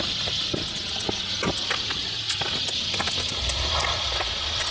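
Scattered light clicks and snips: a plastic cable tie being pulled through hexagonal wire mesh and its tail cut off with scissors, with the mesh and the cut-off ends clicking against the workbench.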